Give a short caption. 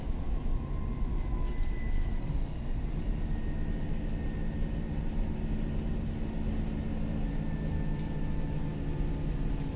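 Volvo B9TL double-decker bus under way, heard from the upper deck: a loud, steady low rumble of engine and road noise, with frequent rattles from the body and fittings and faint whines that drift up and down in pitch as the bus goes.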